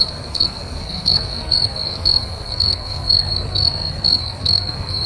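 Cricket chirping: short chirps at one high pitch, about two a second, over a low steady rumble. It is the stock 'crickets' sound of an awkward silence.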